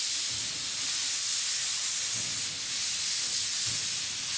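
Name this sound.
steam locomotive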